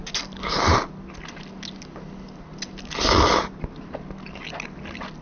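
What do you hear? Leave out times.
A person eating close to the microphone: several short, loud slurps of cold buckwheat noodles and soup.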